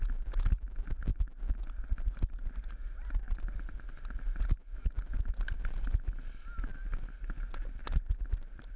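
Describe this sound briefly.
Rapid irregular clicking from a conventional fishing reel as line is worked in on a hooked snook, over a constant rumble of wind on the microphone.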